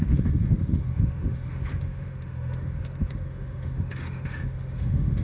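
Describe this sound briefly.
Hands mixing feeder bait in a plastic bucket: short scrapes and squelchy clicks, several times, under a steady low rumble.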